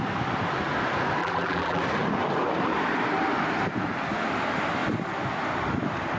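Vehicles driving along a city street: a steady rush of engine and tyre noise with wind buffeting the microphone, swelling about two and a half seconds in and easing off after.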